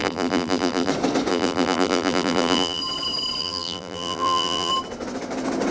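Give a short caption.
A coal-fired 7¼-inch gauge Wren live-steam locomotive running along the track, heard from the footplate: a steady running noise of the engine and its wheels on the rails.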